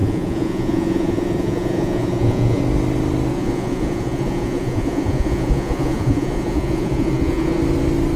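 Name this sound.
motorcycle engine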